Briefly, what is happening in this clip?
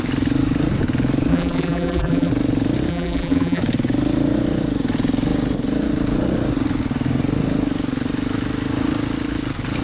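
Husqvarna FE 250 four-stroke single-cylinder enduro engine running under throttle as the bike climbs a rough trail.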